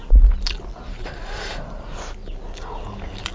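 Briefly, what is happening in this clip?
Close-miked chewing of a mouthful of fried noodles: wet smacking and mouth clicks with scattered small crunches.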